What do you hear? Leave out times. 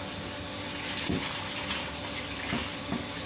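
Kitchen tap running steadily into a metal bowl of prawns in a stainless steel sink as they are rinsed.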